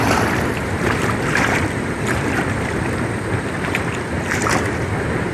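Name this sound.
cast net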